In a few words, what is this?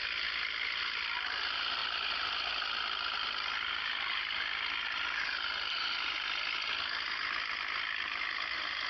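boat motor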